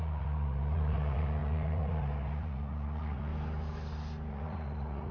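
Vehicle engine running steadily with a low, even hum, slowly easing in loudness in the second half.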